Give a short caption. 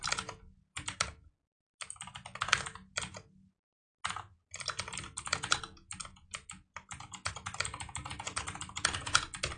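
Typing on a computer keyboard: quick runs of keystrokes broken by short pauses in which the sound drops out completely.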